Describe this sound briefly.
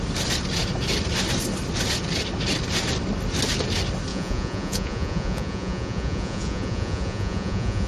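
Car cabin noise on a slow drive through snow.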